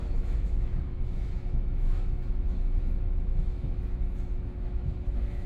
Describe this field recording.
from Guishan Station to Daxi Station, Binaural recordings, Zoom H4n+ Soundman OKM II